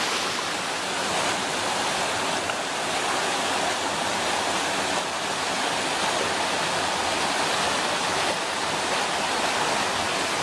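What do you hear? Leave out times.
A mountain stream and waterfall give a steady rush of water over rocks.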